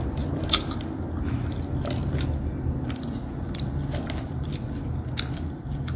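Close-up chewing of crunchy edible clay (mitti) chunks with the mouth closed: irregular sharp crunches and crackles over a steady low hum.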